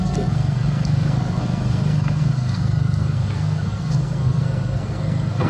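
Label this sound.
monkey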